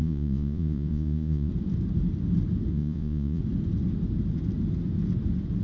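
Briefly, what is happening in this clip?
Boeing 737-800 cabin noise during the climb after takeoff: a steady, low drone of its CFM56-7B turbofan engines and the airflow over the fuselage, heard from inside the cabin.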